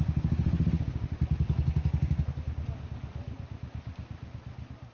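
A small engine running with a fast, even pulse, fading away steadily over the second half.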